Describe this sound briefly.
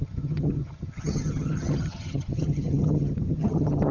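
Onboard sound of a small electric RC buggy being driven over rough ground.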